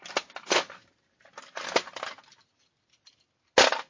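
Chrome steel sockets clinking and rattling against each other in a metal toolbox drawer as a hand rummages through them, in two bursts of clicks, then one sharp, louder metallic clack near the end.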